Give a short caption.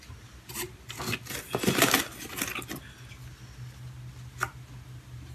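Small fairy house figurines being handled, rubbed and set down on a cloth-covered tabletop.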